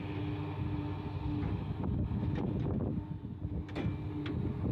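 Farm tractor engine running steadily, with a stretch of rattling and knocking about halfway through.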